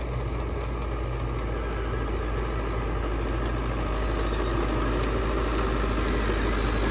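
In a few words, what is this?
diesel engine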